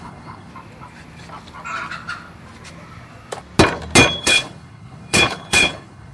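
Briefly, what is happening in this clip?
Steel cleaver chopping on a thick wooden chopping block.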